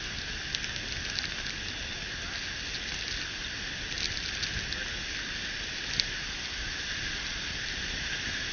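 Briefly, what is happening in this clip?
Steady hiss of a large waterfall heard up close in its spray, with light crackling and scattered sharp clicks of spray droplets striking the camera.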